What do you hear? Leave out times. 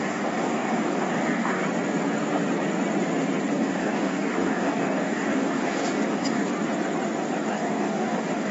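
Express passenger train running on the rails, heard from on board: a steady rumble and hiss of wheels on track with a few faint clicks, slowly getting quieter.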